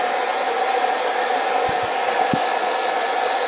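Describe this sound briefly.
Pet dryer's blower running steadily through a flexible hose: an even whooshing hiss with a faint steady whine. A few faint taps sound along with it.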